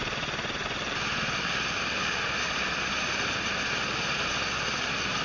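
Helicopter running on the ground, a steady turbine whine over a steady rush of rotor and engine noise.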